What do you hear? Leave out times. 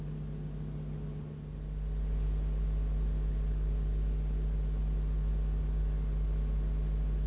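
Steady low hum and deep rumble under a hiss.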